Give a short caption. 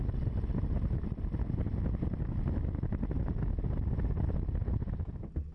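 Knocks and clunks of a glider's canopy being handled and latched shut.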